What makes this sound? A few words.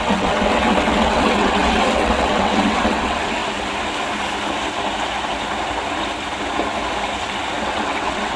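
whirlpool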